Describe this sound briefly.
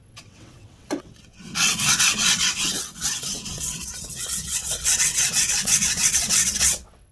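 Steel blade of a gyuto chef's knife being stroked rapidly back and forth across a wet whetstone.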